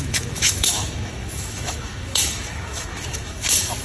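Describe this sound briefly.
Khmer shuttlecock being kicked back and forth.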